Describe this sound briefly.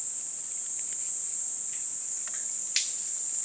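Insect chorus: a steady high-pitched drone.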